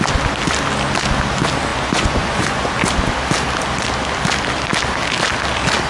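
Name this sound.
footsteps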